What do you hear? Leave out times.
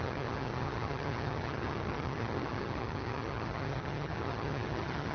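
Steady wash of sea surf.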